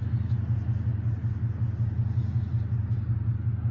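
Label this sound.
engine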